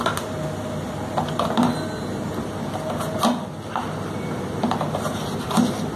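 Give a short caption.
Plastic clicks and knocks of a Bosch dishwasher's detergent dispenser lid being handled, pushed shut and latched in the door. They come as scattered single clicks.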